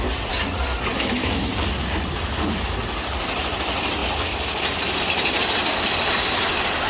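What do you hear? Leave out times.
Mine-train roller coaster running on its track through a dark tunnel: steady rattling and clatter of the cars.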